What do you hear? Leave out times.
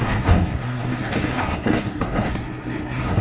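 Wheeled excavator's engine running as its grapple crushes and tears a truck's cab and box body, with repeated cracking and crunching of metal and panels.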